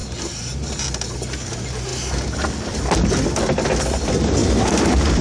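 Four-wheel-drive's engine pulling at low speed up a rocky track, heard from inside the cabin. A sharp knock comes about two and a half seconds in, and near the end the engine works harder and gets louder, amid jolts and knocks as the vehicle climbs over rocks.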